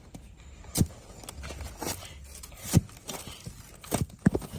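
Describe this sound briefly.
A long digging pole jabbed repeatedly into hard, dry soil.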